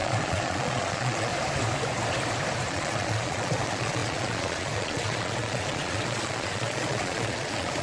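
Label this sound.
flowing water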